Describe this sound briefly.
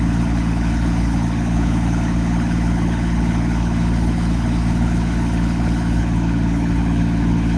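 Engine of an Altec AT37 tracked spider lift running steadily while its hydraulic boom is worked.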